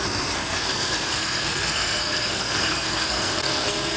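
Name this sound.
pressure washer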